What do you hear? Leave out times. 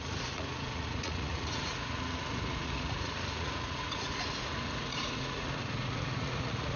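Food sizzling on a street stall's cooking surface over a steady engine hum, with a few sharp clicks.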